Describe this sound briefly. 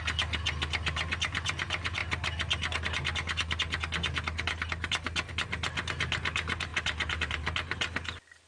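Isuzu 6BG1 six-cylinder diesel cranking on the starter without firing.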